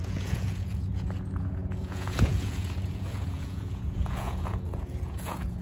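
Handling noise from a handheld phone moving through grapevine leaves, with a sharp knock about two and a half seconds in and a few brief rustles near the end, over a steady low hum.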